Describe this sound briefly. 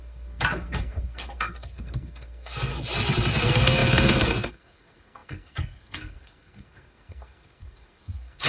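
Light clicks and knocks as a steel chimney wall bracket is handled and fitted against the cabin wall.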